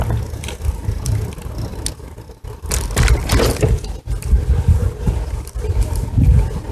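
Bicycle ride recorded from the bike: wind buffeting the microphone and tyres rolling on asphalt, with rattling knocks as the bike goes over bumps, the loudest cluster about three seconds in and more near the end.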